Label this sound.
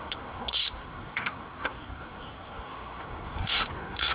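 ratchet wrench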